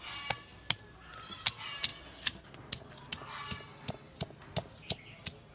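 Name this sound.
stone grinder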